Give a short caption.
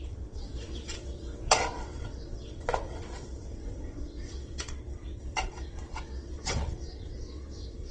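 Cooking pots and utensils clattering.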